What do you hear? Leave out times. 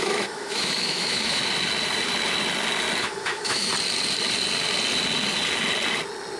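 A lathe gouge cuts into a spinning wooden disc, shearing off long ribbon shavings with a loud, steady rasping hiss.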